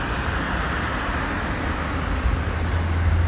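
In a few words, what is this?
background noise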